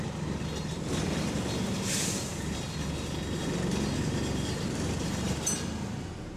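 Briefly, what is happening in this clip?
Go-Ahead London bus WS116 under way, heard from on board: its engine runs steadily beneath a clatter of rattling interior parts.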